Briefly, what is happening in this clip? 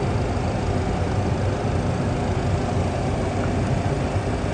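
Steady mechanical hum with a few low tones in a Boeing 737 Classic cockpit, with the engines already shut down.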